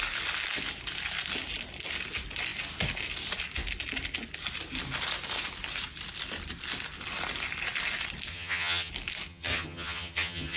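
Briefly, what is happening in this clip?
Sheet of orange paper being folded and creased by hand on a tabletop: soft crinkling and rustling, with scattered small clicks as the folds are pressed flat.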